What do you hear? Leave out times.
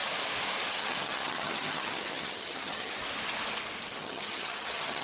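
Small waves washing onto the beach.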